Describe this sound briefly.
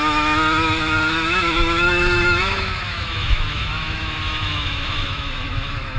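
Kawasaki KX125 two-stroke 125 cc dirt bike engine, revving up and down over and over as it is ridden, heard from the rider's helmet.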